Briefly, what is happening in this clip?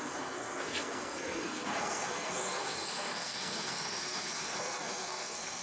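Forging hammer striking steel on an anvil.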